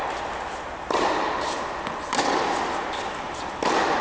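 Tennis balls struck hard with a racket in an indoor tennis hall: three sharp hits about a second and a half apart, each echoing through the hall, with lighter ball bounces between them.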